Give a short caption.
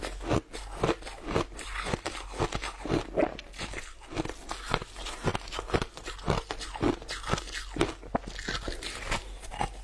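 Shaved ice being bitten and chewed, a dense, irregular crunching of ice crystals breaking between the teeth that goes on without a break, with a steady low hum underneath.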